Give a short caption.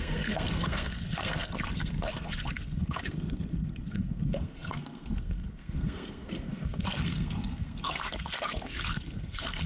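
Water splashing and sloshing as a rainbow trout is handled in a landing net held in shallow water, with many short irregular splashes.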